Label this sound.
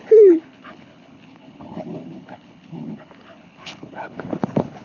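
dog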